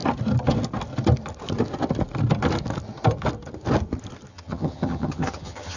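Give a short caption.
Hand tin snips cutting a curve through thin sheet steel.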